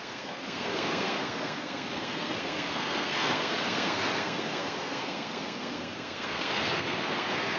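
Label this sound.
waves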